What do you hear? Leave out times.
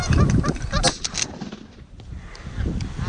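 Canada goose honks and clucks, repeated in short series, over a steady rumble of wind on the microphone.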